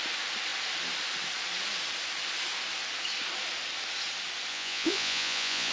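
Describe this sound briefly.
Rice and whole spices sizzling steadily in butter in a pot as the rice parches.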